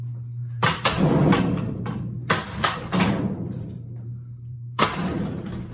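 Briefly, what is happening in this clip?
A damaged ceiling fan running with a steady low motor hum.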